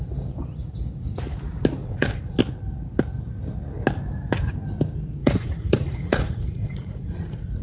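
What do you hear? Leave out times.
A cleaver chopping through a striped catfish on a wooden chopping board.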